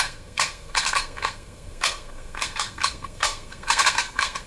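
Rubik's Clock being worked quickly: sharp plastic clicks as its pins are pressed and its dials turned, some single and some in quick runs of several clicks.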